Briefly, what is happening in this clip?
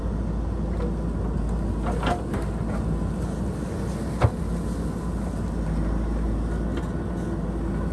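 JCB 3DX backhoe loader's diesel engine running steadily under load as the backhoe digs into a dirt and rock bank, with a few sharp knocks and clatters of the bucket and loosened rock.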